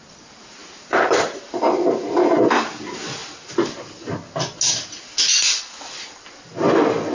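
A heavy carved zelkova block being handled and shifted on a wooden workbench: irregular knocks and clatters with short scraping slides, the sharpest knocks about half a second in and again near the middle.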